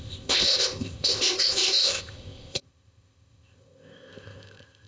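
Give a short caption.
A corgi chewing a pink rubber squeaky toy, giving rapid runs of high, warbling squeaks with short pauses between them.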